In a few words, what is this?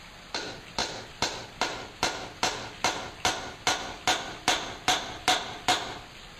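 blade on nails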